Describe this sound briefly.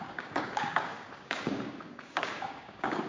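Table tennis ball clicking off the table and off the bat in a rapid series of forehand flicks. Each hit echoes in a large sports hall.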